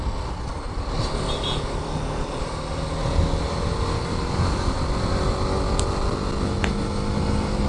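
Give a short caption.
BMW G 310 GS single-cylinder engine running under way, heard from the rider's seat, with wind rumble on the microphone.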